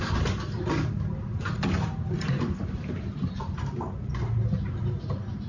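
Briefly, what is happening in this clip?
Chinese hwamei hopping about a bamboo cage: irregular light taps and clicks of its feet landing on the perches and bars, over a faint steady low hum.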